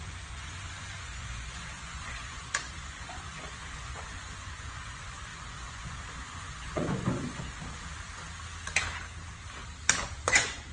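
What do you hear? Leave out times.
Beef and vegetables sizzling steadily in a wok.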